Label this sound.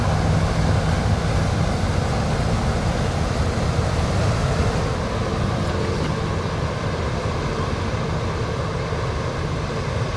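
ferry engine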